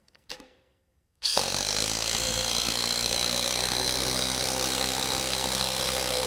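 DEWALT Atomic compact impact driver hammering steadily under load as it drives a long lag screw into a wooden beam, starting about a second in and cutting off shortly before the end. A couple of small handling clicks come before it.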